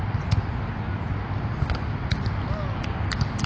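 Volleyball being struck during play: a few sharp smacks, the loudest about two seconds in, over a steady low rumble and faint distant voices.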